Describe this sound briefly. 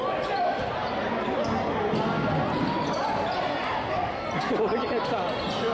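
Basketball bouncing on a hardwood gym floor amid steady crowd chatter in a large, echoing gym.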